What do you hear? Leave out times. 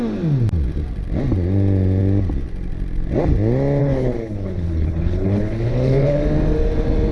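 2018 BMW S1000RR's inline-four engine revving up and down in stop-and-go riding. Several runs of revs rise and fall, and it settles back to a low idle between them.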